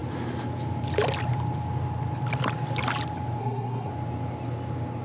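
Water splashing a few times, about one and two and a half seconds in, as a caught smallmouth bass is let go back into a shallow river. A steady low hum and a faint steady tone run underneath.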